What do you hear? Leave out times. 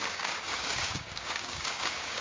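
Aluminium foil crinkling and crackling as hands fold and crimp its edges closed to seal a foil packet.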